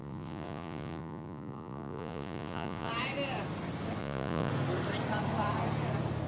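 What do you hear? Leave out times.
A motor vehicle passing.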